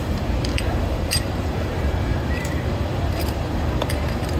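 Metal scooter CVT parts (variator, ramp plate, rollers) clinking as they are picked up and set down on asphalt: a handful of short sharp clinks, the loudest about a second in, over a steady low background rumble.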